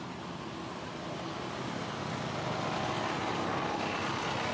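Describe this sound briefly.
Road traffic noise from passing motor vehicles.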